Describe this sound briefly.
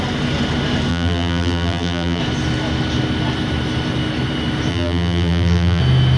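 Mercedes-Benz OF-1519 city bus's front-mounted diesel engine heard from inside the cabin while driving.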